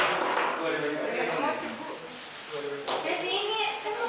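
Several people talking over one another in a classroom, words not made out, with a sharp knock at the very start and a smaller click about three seconds in.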